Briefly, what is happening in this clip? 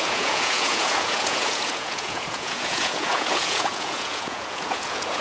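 Sea waves washing and splashing against a concrete pier's edge.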